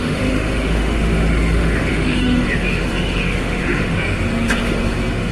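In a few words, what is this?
engine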